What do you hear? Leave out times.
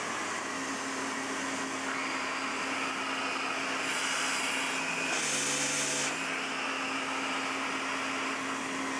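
Lux Intelligence canister vacuum cleaner running steadily, its hum shifting a few times.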